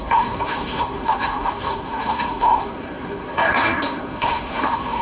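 Mustard seeds heating in hot oil in a stainless steel kadai, giving scattered small clicks and ticks as they begin to pop. About three and a half seconds in comes one louder, ringing metallic clink against the pan.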